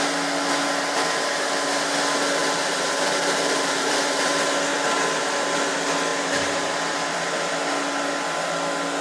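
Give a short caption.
Steady whir of the cooling fans in a running Screen Service 2.5 kW UHF TV transmitter, with several steady hum tones under the air noise.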